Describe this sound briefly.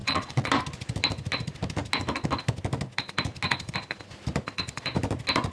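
Stone pestle pounding garlic, ginger and lemongrass into a paste in a stone mortar.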